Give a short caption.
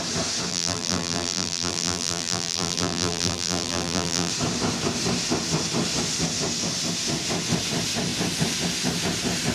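Saddle-tank steam locomotive working hard toward the listener with its cylinder drain cocks open: a loud steady hiss over a rapid beat of exhaust.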